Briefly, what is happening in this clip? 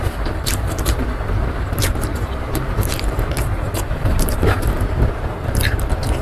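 Close-miked eating by hand: chewing of rice, petai beans and fried salted fish, with many short, sharp wet clicks and smacks at an irregular pace, over a steady low hum.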